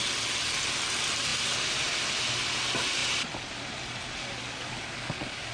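Chicken tenders sizzling as they fry in olive oil in a skillet, a steady hiss that drops to a quieter level about three seconds in. A couple of light clicks are heard over it.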